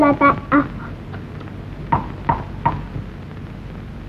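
A child's voice making drawn-out, wordless sounds in the first second. About two seconds in come three sharp knocks, each about 0.4 s apart and ringing briefly.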